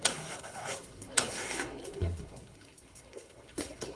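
A spatula stirring and scraping thick masala paste frying in oil in an aluminium kadai, with a light sizzle and several sharp knocks of the spatula against the pan, the loudest about two seconds in. The spices are being fried down.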